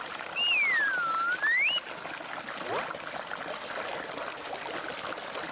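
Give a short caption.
Small creek running steadily over rocks.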